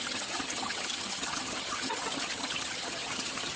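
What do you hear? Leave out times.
Steady rush of running water, with faint taps and scrapes of concrete hollow blocks being set in place.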